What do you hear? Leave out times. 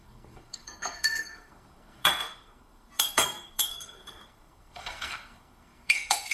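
Ceramic mugs, a glass jar, plates and a spoon clinking and knocking together as a child stirs and moves dishes around on a counter: irregular clinks, some ringing briefly.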